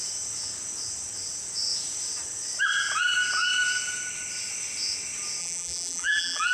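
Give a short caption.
Red-billed toucan giving loud calls in bouts of two to four short notes, each note dropping in pitch, about six bouts spread through, over a steady high-pitched drone of cicadas. Other birds call faintly between the bouts.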